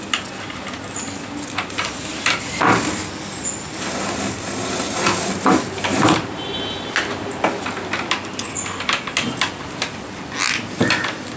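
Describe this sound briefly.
Handling noise of insulating tape being threaded through and wound around a toroidal transformer's copper winding by hand: irregular rustles, taps and small clicks.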